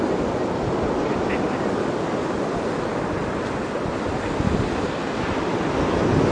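Ocean surf breaking and washing up the beach, a steady rushing sound.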